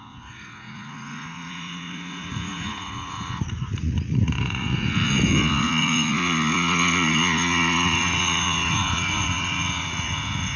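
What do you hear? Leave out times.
Yamaha PW50 mini dirt bike's small two-stroke engine, with the throttle rising and falling as it rides the track.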